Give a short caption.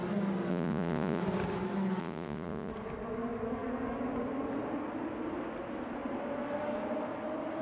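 IndyCar race cars' twin-turbocharged V6 engines running flat out as the field laps the oval.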